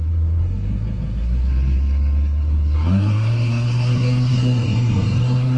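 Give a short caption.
Jeep Cherokee engines revving up and held at high revs under heavy load while towing a stuck pickup out of soft sand on recovery straps.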